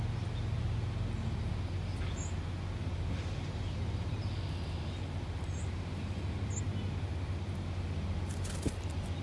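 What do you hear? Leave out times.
A steady low outdoor rumble.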